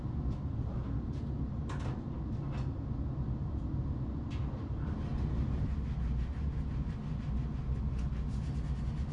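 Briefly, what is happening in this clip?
Knocks, clicks and clatter of sheet-metal ductwork and tools being handled.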